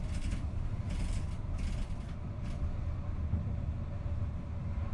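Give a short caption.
AVG Stadtbahn light-rail car running at speed on mainline track, heard from the driver's cab: a steady low rumble of wheels on rails under a faint steady whine, with scattered short clicks.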